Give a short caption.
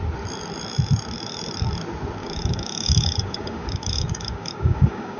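Bamboo qalam working on paper: soft scraping strokes and irregular low bumps as the pen and hand move.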